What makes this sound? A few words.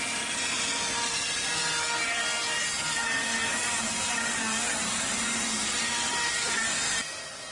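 chainsaw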